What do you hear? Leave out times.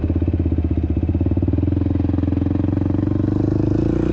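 Sport ATV engine running close up while the quad is ridden.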